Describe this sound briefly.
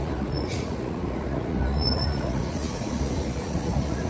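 Steady city street noise from passing traffic, with a few brief faint high squeals.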